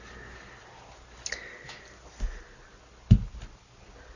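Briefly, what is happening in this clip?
Rubber stamp being tapped onto an ink pad and pressed onto cardstock.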